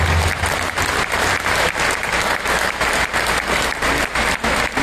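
Stadium crowd clapping, with sharp claps from spectators close by standing out over the applause.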